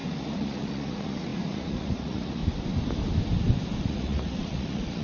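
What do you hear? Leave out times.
Steady wash of ocean surf.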